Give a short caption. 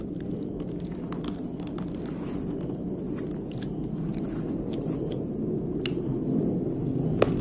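Raw, uncooked brown rice grains being chewed: a run of small sharp crunching cracks.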